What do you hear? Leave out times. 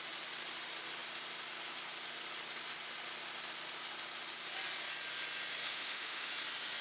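Wood-Mizer LT15 band sawmill cutting through a maple log: the engine runs under load while the band blade hisses steadily through the wood.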